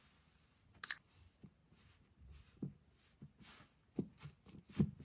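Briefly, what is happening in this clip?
Hands squeezing, pressing and pulling fluffy slime, giving a string of sticky crackles, small pops and soft squelches.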